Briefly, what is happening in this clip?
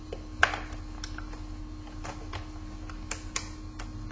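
Scattered clicks and light knocks of an Acer laptop's plastic casing being handled and pressed together as the top case is fitted onto the base.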